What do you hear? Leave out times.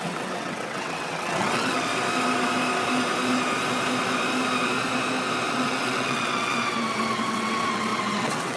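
Tractor engine running steadily to drive a Gafner Roto two-sided spreader.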